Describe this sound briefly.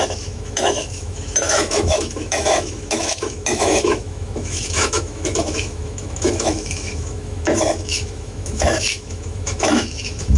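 A spoon scraping and knocking against a nonstick frying pan as an omelette is turned and folded.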